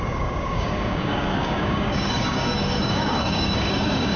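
Commuter train at a station platform: a steady rumble, joined about one and a half seconds in by a high-pitched squeal of several steady tones.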